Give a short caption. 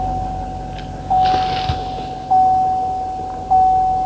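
The 6.6-litre L5P Duramax V8 diesel is started.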